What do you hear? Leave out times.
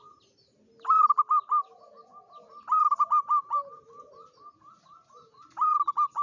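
Male zebra dove (perkutut) singing in high breeding condition.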